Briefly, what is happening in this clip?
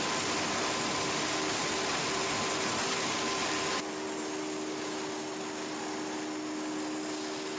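Food-processing machinery running in a factory: loud, steady mechanical noise that changes abruptly several times.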